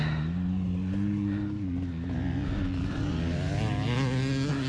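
Dirt bike engine running under throttle as the bike is ridden: the pitch climbs and holds, drops back about two seconds in, then climbs again with a wavering pitch.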